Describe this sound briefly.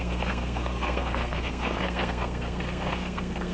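Stiff folded paper model rustling and crackling as it is handled and folded, in many small irregular crackles over a steady low hum.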